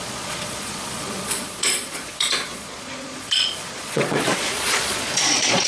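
Metal objects clinking and knocking as they are handled: a few sharp single clinks with a short ring about one and a half seconds in, then a busier run of clinks and rattles near the end.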